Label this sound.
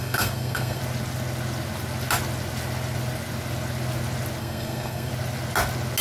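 spatula on pan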